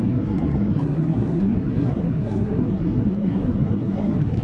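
Steady low roar of an airliner's cabin in flight, engine and airflow noise heard from a passenger seat.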